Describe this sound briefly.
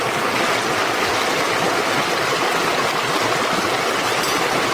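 Shallow river rushing steadily over rocks.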